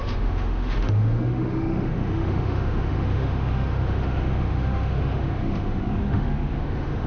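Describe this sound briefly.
Big farm tractor's engine running steadily, heard from inside its cab as it drives over a muddy field. It is a low drone that shifts pitch a couple of times, with scattered clicks and rattles.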